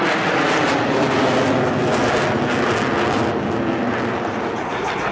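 Jet noise from a formation of F/A-18 Hornet fighters flying overhead: a loud, steady rushing that eases slightly toward the end.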